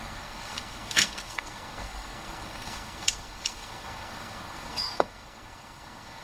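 A few light clicks and knocks of kitchen utensils against a plastic cutting board, the sharpest about half a second in and a last one a little past five seconds, over a steady background hiss.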